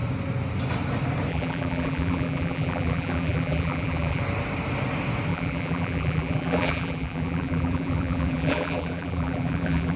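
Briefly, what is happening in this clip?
Heavy demolition machinery running with a steady engine drone and a constant low hum, broken by a few sharp knocks and clatters of steel being worked.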